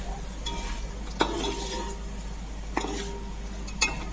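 Steel slotted spoon scraping and stirring spices in a steel pot, with a light sizzle of mustard seeds and curry leaves frying in oil as they are roasted until they crackle. Sharp clinks of the spoon on the pot about one and a half, three and four seconds in.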